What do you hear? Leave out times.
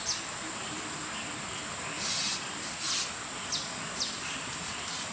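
Forest ambience: a steady high-pitched insect drone.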